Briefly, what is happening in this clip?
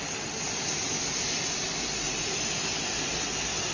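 Laser die-board cutting machine running while it cuts plywood: a steady, loud hiss of blowing air.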